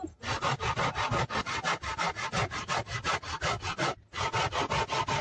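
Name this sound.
hand saw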